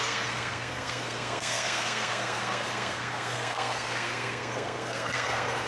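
Ice rink ambience during a hockey game: indistinct crowd voices and game noise echoing in the arena over a steady low hum, with a few sharp clicks about five seconds in.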